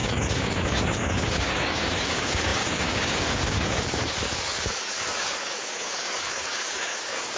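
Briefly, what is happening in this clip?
Steady, loud rushing hiss from a leak at a cracked pipe joint on a vessel in a TEM2 diesel locomotive's machinery, blowing out as a visible white plume.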